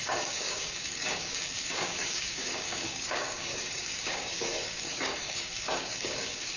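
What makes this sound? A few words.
frying food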